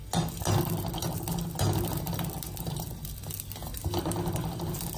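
A metal spoon stirring and knocking against a pan while shallots and garlic are sautéed in oil, with sharp clinks about a third of a second in, just under a second in and near two seconds in, over a low steady hum.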